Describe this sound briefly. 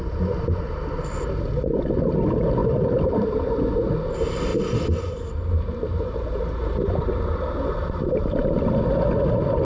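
Scuba diver breathing through a regulator underwater.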